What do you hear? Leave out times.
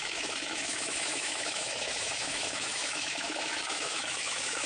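Water running and splashing in a steady rush.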